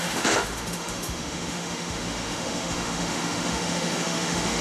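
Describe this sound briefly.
A shop machine's motor running steadily.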